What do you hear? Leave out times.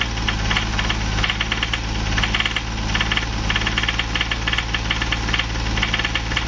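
VW Polo 1.2 three-cylinder engine running with the accelerator held, with a rapid, continuous tapping knock over the steady engine note. The mechanic has already set the timing and injectors correctly, and he blames the knock on the rebuilt top end: the top is touching, either through a too-thin aftermarket head gasket or a faulty aftermarket piston.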